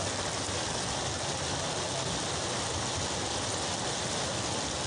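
Heavy monsoon rain falling steadily onto standing water, an even wash of noise, with a low steady hum underneath.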